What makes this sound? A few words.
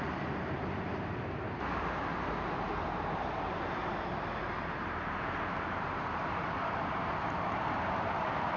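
jet engine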